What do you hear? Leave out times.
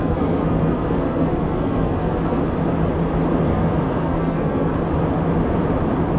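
Steady road and engine noise inside a moving car's cabin, with a constant low hum.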